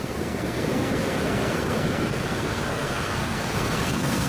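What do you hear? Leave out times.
Small sea waves breaking and washing up a sandy beach.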